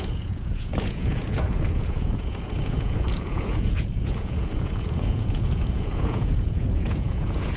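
Mountain bike rolling through dirt jumps: wind buffeting the microphone and tyres rumbling over the dirt, with a handful of short, sharp knocks and rattles from the bike.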